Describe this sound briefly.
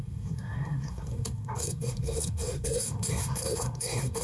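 Pen scratching on paper as it traces around a roll of tape, in a run of short, faint strokes.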